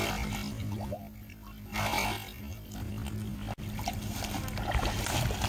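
A hooked rohu splashing and thrashing at the surface in shallow water, with a burst of splashing as it starts and another about one and a half seconds in, then smaller sloshing and crackling splashes.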